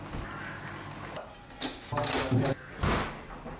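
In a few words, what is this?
fridge dispenser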